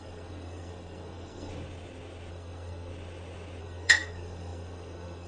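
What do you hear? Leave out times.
Steady low hum of kitchen room tone.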